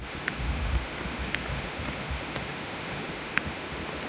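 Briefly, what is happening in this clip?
Steady rain hiss with scattered, irregular sharp ticks of raindrops striking the camera.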